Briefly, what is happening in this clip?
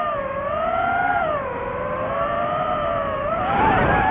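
DJI FPV drone's motors and propellers whining, the pitch sliding up and down as the throttle changes.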